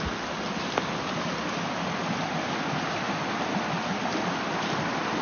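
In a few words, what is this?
stream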